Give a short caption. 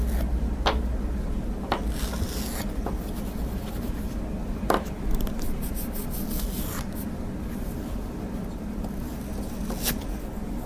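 Drawing strokes on paper: pencil and oil pastel scribbling, a dry scratching texture of many short strokes.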